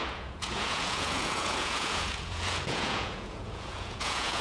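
Heavy woven plastic sacks being hauled off a stack and dropped onto a wooden pallet: long crackling rustles of the sack fabric, with a sharp knock about three seconds in and a sudden stop near the end.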